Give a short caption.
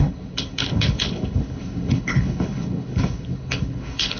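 Scattered light clicks and taps of a pizza-cutter wheel cutting dough on a silicone mat and of dough pieces being lifted and set down.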